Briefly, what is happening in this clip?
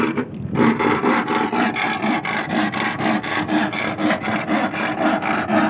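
A steel rod rubbed rapidly back and forth against a wooden stake driven into a tidal sand flat, making a continuous rasping.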